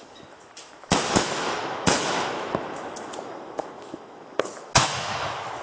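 Aerial fireworks bursting overhead: a series of sharp bangs, several coming in quick pairs, each followed by a long rolling echo that fades away.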